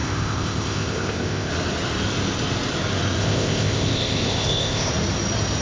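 A steady low rumble with a hiss over it, with no distinct events.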